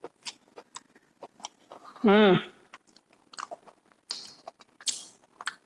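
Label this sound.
chewing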